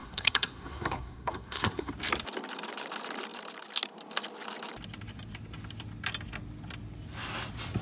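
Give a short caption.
Hand ratchet on a 10 mm socket clicking in short, irregular runs, with light metallic clinks, as the nuts holding the airbag control module are loosened.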